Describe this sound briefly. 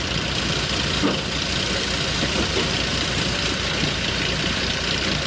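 JCB tracked excavator's diesel engine running steadily while the machine digs, with an even low throb.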